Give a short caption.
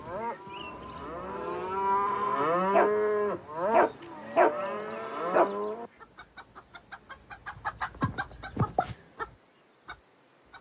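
Several cows mooing in overlapping, arching calls.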